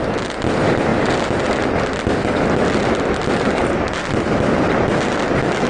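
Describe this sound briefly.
An aerial fireworks display.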